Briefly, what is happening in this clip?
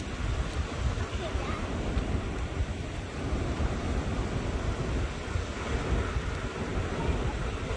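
Small waves lapping and washing up onto a sandy beach, with wind buffeting the microphone.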